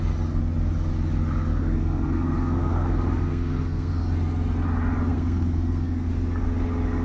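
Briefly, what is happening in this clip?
A motor runs steadily with a low, even droning hum.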